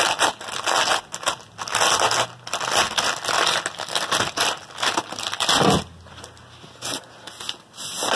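Packaging around a rolled canvas crinkling and tearing as it is unwrapped: a dense run of rustles for about six seconds, then two short crinkles near the end.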